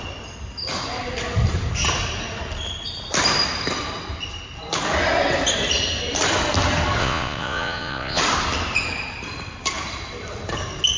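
Badminton rackets striking shuttlecocks in rallies on several courts: sharp hits about every second, each ringing in the echo of a large gym. Between the hits come short high squeaks of court shoes on the wooden floor, and players' voices.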